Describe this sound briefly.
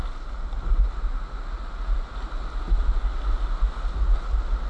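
Rushing whitewater of the Loisach's rapids heard from inside a kayak, a steady roar of churning water with a heavy low rumble from the water and wind buffeting the action camera's microphone.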